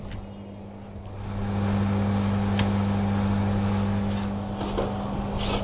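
Steady electrical mains hum from an energised Temperzone air conditioner outdoor unit, running with its condenser fan on and its contactor pulled in while the compressor is disconnected. The hum gets louder about one and a half seconds in. It holds without tripping the breaker, which the technician takes as proof that the compressor is cooked. A sharp click comes at the very start and a few light clicks follow.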